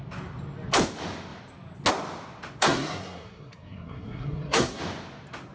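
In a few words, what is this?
rifle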